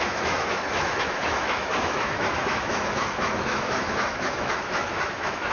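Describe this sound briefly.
Freight cars of a long mixed freight train rolling past at close range: steel wheels running on the rails.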